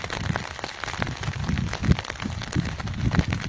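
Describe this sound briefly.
Steady patter of rain.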